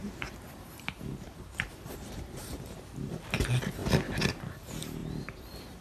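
French bulldog puppies play-fighting, mouthing and nipping at each other: scattered soft chomping and clicking mouth sounds, with a busier flurry about three and a half seconds in and a short low grunt just after it.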